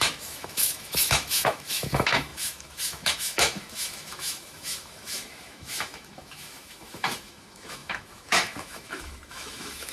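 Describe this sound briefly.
Hand-held plastic spray bottle squirted again and again over seedlings.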